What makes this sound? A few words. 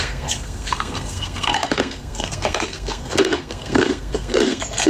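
ice chewing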